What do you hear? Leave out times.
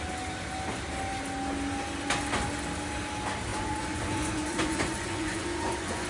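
Interior of a Wakayama Electric Railway 2270-series electric railcar under way: the traction motors whine in two tones that climb steadily in pitch as the train picks up speed, over a low running rumble.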